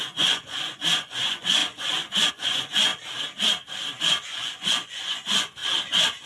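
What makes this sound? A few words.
handsaw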